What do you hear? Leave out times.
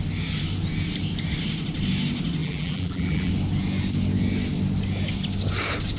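Outdoor lakeside ambience: scattered bird chirps and insect trilling over a low steady hum.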